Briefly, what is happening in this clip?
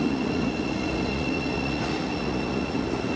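Passenger train moving along the platform, running steadily.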